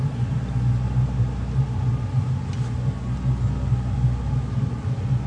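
Outboard boat motor running at low idle, a steady low rumble.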